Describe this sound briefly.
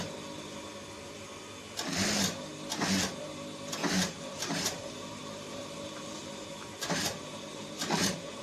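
Emel industrial sewing machine stitching in short stop-start runs, with a steady motor hum between the runs.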